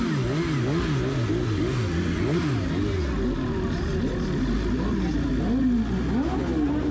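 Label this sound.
motorcycle engine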